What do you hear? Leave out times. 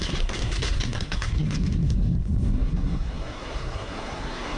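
Wind buffeting the microphone.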